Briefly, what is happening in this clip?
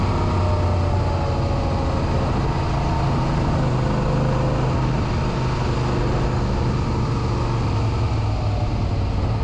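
Suzuki SV400S 90-degree V-twin engine running at low speed as the motorcycle rolls slowly.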